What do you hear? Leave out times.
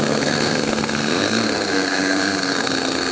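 A 70 mm, 10-blade electric ducted fan on a radio-controlled delta-wing jet model runs continuously in flight with a steady whine. Its pitch bends up and down a few times as the model passes and the throttle changes.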